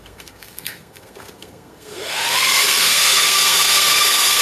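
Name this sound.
computer fan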